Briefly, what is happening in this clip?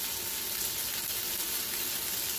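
Cubes of sous-vided ground beef sizzling steadily in butter and rendered fat in a nonstick frying pan.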